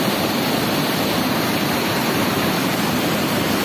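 Fast, churning river water rushing steadily in a loud, unbroken wash of noise.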